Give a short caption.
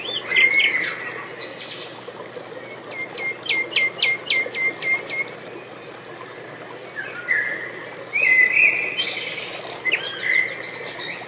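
Songbirds singing continuously: varied chirps, whistled phrases and quick rattling trills, one after another, over a faint steady hiss.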